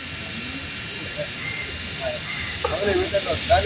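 Steady whirring hiss of small electric motors, with a voice coming in about three seconds in.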